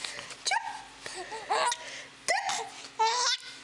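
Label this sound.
baby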